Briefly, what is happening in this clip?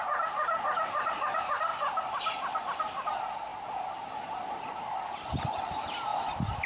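Early-morning bush sounds.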